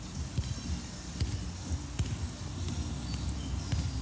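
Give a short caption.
Soccer ball struck again and again during juggling.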